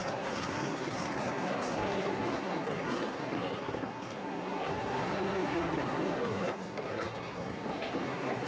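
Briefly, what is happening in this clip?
Tracked demolition excavators running: diesel engines and hydraulics drone steadily with a whine, while a CAT 320F's steel crawler tracks clank and squeal as it drives past.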